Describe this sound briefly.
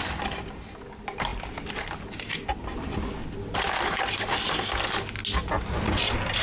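Plastic and paper food packaging rustling and crinkling as it is handled and sorted, with irregular light clicks and knocks from boxes and containers being picked up and set down.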